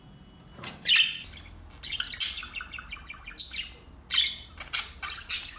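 Budgerigar chirping and warbling: a string of short, high calls starting about a second in.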